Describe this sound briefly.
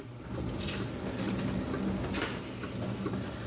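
Dishwasher pumping out: water rushing and gurgling down the sink drain through the garbage disposal.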